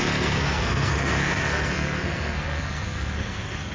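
Motor scooter passing close by on the road, its engine and tyre noise swelling about a second in and then fading as it goes by, over a steady street rumble.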